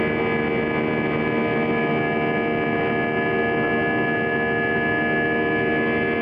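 Airbus A320 cabin noise heard just ahead of the right engine in flight: the IAE V2500 turbofan's steady drone with a stack of steady whining tones over the rush of air.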